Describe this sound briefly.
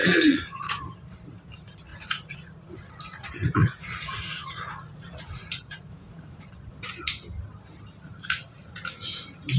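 Close-miked eating sounds: scattered mouth clicks, chewing and lip smacks from a person eating rice by hand.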